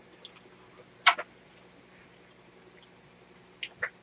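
A few scattered sharp clicks and taps of a spoon against a frying pan, the loudest about a second in.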